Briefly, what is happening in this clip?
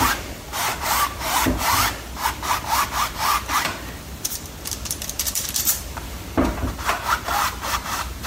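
Paintbrush bristles rubbing lightly over a stretched canvas in quick back-and-forth strokes, a faint, rhythmic scratchy brushing as white acrylic is dry-brushed on with a very feathery touch.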